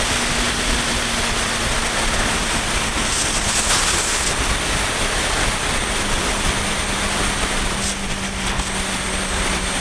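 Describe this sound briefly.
Heavy wind rush over the microphone of a camera mounted on a motorcycle at motorway speed, with the engine's steady drone underneath, its pitch easing slowly lower.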